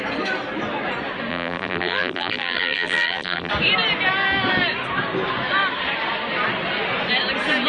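Several people chattering and talking over one another, with the babble of a busy dining hall behind.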